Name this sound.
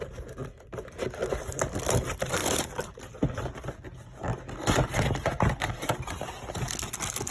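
shrink wrap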